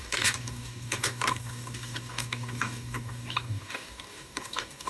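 Irregular small clicks and taps of plastic and metal as a scooter's throttle and switch housing is fitted back onto the handlebar and a screwdriver works its screws.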